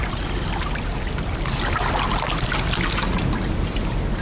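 Swimming-pool water splashing and lapping as a baby is drawn through it in an adult's hands: a run of small splashes and drips, busiest in the middle.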